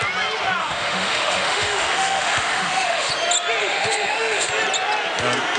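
A basketball dribbling on a hardwood court, with sneakers squeaking, over steady arena crowd noise.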